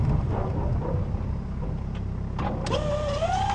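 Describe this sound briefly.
Open winch-towing vehicle on a rough farm road: a low rumble with wind and frequent rattling knocks.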